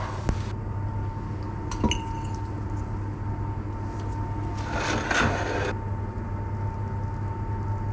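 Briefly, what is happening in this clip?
Knife and fork clicking and scraping against a ceramic plate.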